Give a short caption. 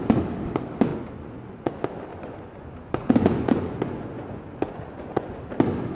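Fireworks display: aerial shells bursting one after another, many sharp bangs in quick runs with crackling between them and a few short lulls.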